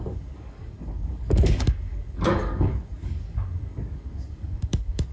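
A dull thump with a short rattle, then a brief brushing sound, then three sharp clicks near the end, all faint in a small, quiet room.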